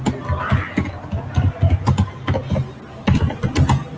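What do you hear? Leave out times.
Typing on a computer keyboard: irregular runs of keystrokes with short pauses between words.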